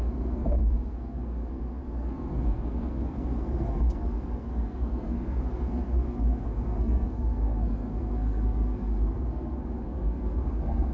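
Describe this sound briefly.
Car driving along: a steady low rumble of tyre and engine noise, with a few brief clicks and bumps.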